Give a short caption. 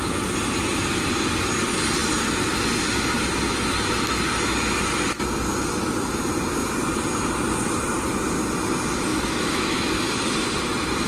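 Israel Aircraft Industries 1124 Westwind business jet's twin Garrett TFE731 turbofans during its takeoff run.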